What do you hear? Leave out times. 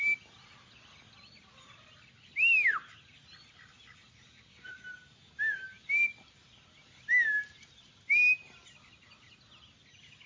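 Ducklings peeping.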